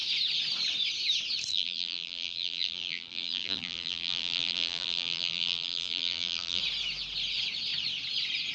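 A flock of 17-day-old joper chicks peeping without a break, many short, high, falling cheeps overlapping one another.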